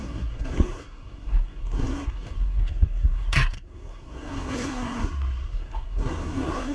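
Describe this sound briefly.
Enduro dirt bike engine revving up and down continuously as it is ridden through the woods trail.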